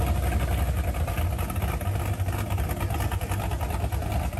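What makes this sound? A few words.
car engine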